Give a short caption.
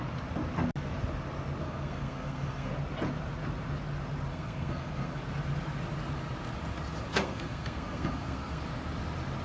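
Diesel engines of heavy earthmoving machinery, a crawler excavator and a backhoe loader, running steadily under load.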